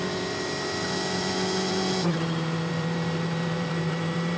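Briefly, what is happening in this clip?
A Ferrari 488 GT Modificata's twin-turbo V8 under hard track driving, heard from inside the cockpit. The engine note holds high.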